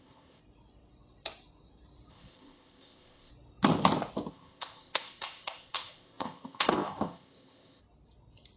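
Sharp metallic clicks and clinks from circlip pliers and a steel locking ring being fitted onto a fuel oil high-pressure pipe nipple: one click about 1.3 s in, then a loud clatter near 4 s and a quick run of about a dozen clicks up to about 7 s.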